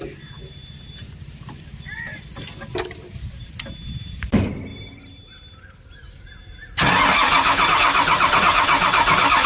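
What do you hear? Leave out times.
Small clicks and knocks of an electrical connector being handled and plugged in.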